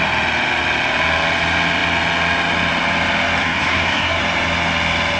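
Kubota M108S tractor's diesel engine working steadily under load as it pulls a trailer heavy with cassava sacks through mud up a slope.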